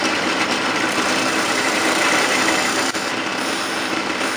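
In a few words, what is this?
drill press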